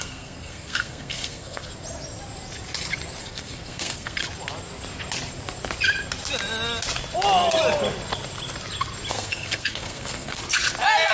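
Sepak takraw ball kicked back and forth: single sharp knocks of the woven plastic ball off players' feet, spaced a second or more apart. Players call out around the middle, and a louder shout comes near the end.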